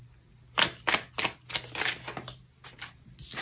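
Tarot cards being handled: a string of soft clicks and snaps as a card is drawn and flipped from the deck, starting about half a second in, over a faint low hum.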